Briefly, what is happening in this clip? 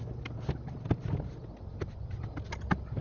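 Plastic liftgate trim panel of a Jeep Grand Cherokee WJ being pressed and slapped into place by hand, its push-in trim fasteners snapping into their holes: a series of irregular sharp knocks and clicks.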